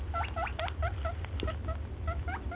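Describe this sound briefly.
Young hedgehogs squeaking.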